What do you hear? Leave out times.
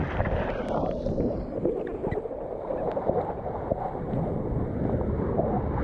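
Seawater splashing and rushing close around the camera as a surfer paddles and rides a small wave, with many small splashes.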